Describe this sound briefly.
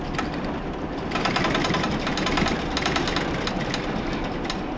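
Hino PDG-KV234N2 city bus's diesel engine running as the bus drives, heard from inside the passenger cabin.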